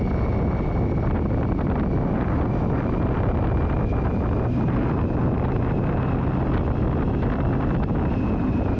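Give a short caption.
Motorcycle riding at speed: wind rushing and buffeting over the microphone with the engine and road noise underneath.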